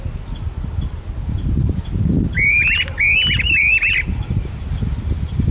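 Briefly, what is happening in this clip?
A pair of streamer-tailed tyrants calling in duet.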